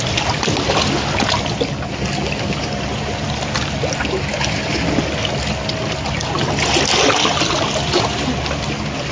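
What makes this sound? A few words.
sea waves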